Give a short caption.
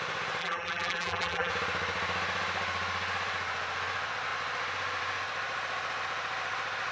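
2019 Honda CB300R's single-cylinder engine.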